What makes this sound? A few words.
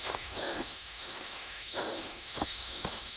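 footsteps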